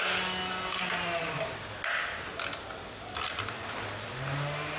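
Ratchet wrench clicking as the ignition coil hold-down bolts are loosened, with several separate sharp clicks and clinks of the tool, the loudest about two seconds in, over a faint low hum.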